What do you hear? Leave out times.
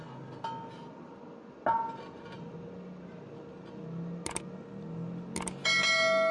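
A few sharp metallic clinks and clicks.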